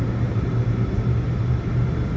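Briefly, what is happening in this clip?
Passenger elevator car descending: a steady low hum and rumble from the car's travel inside the cabin.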